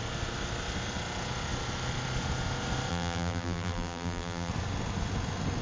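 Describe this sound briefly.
Skoda Octavia's 1.6 TDI CAYC four-cylinder common-rail diesel, heard from under the bonnet while driving.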